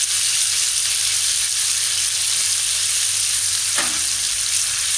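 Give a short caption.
Chopped onions frying in hot oil on a high flame, with a steady sizzle, while a spatula stirs them around the pan.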